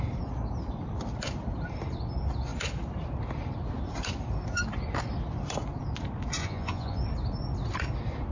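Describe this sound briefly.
Hoof knife paring the sole of a horse's hind hoof, each cut ending in a sharp snick.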